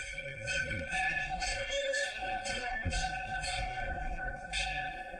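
Hindu temple bells rung over and over, about two strikes a second, each stroke ringing on into the next so the tones overlap.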